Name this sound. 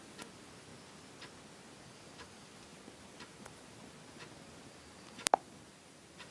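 ticking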